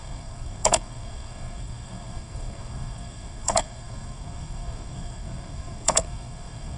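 Computer mouse button clicked three times, each click a sharp press-and-release pair, two to three seconds apart, over a steady low background noise.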